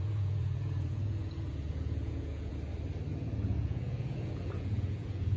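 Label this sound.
rumble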